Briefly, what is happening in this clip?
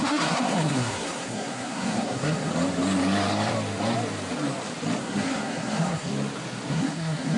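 Off-road buggy's engine revving up and down again and again as it claws over rocks and through a muddy creek bed, its tyres spinning and throwing mud and water.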